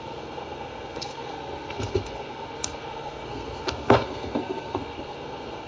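A few light metal clicks and taps of a tool handling a fork whose tines are being bent, with one sharp click about four seconds in, over a steady low hum.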